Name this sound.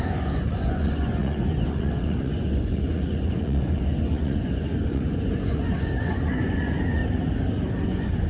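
insects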